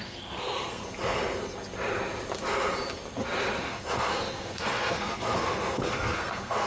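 A person breathing hard in repeated puffs while scrambling up rock, with a few sharp knocks and scrapes of a handheld camera.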